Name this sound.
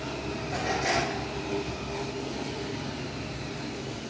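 household items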